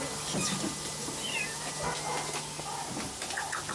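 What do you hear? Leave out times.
Cats and kittens meowing now and then in short, high, bending calls.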